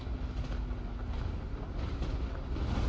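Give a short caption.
Cabin sound of an Alexander Dennis Enviro400 double-decker bus (E40D chassis) on the move.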